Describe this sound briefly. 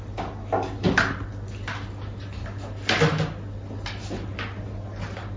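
Irregular knocks and scraping handling noises.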